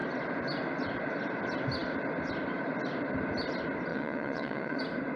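A bird calling in a quick regular run of short falling chirps, about three a second, over a steady distant rumble from the freight train that has just passed the station.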